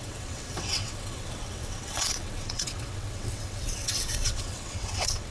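Protective backing film being peeled off a small acrylic case panel by hand: faint rustling with a few sharp clicks, the loudest about two seconds in.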